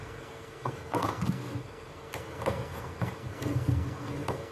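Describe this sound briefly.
Irregular clicks and knocks of a screwdriver and hands working on the plastic casing of an iPhone-dock clock radio as its screws are taken out, over a faint steady hum.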